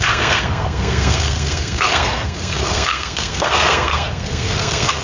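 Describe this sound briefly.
Dry, gritty red sand and cement powder poured in a stream into a plastic basin.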